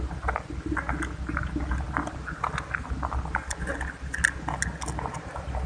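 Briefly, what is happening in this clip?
Cats eating dry kibble from plastic bowls: a string of short, irregular crunches and clicks over a low steady rumble.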